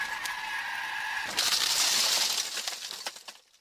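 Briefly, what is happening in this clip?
Car striking a cow.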